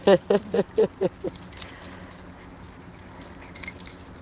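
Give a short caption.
Two small dogs play-wrestling in grass, with a steady scatter of light metallic jingling from their collar tags, broken by bursts of a woman's laughter.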